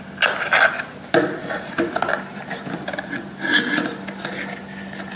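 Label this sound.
drill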